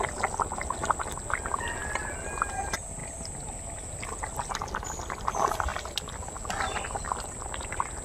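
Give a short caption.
Thick fish-and-taro curry bubbling in a metal karai, a dense run of small pops and splutters as it simmers.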